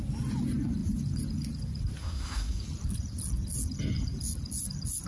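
Straight razor scraping through lathered stubble in a quick series of short, crisp rasps in the second half, over a low rumble.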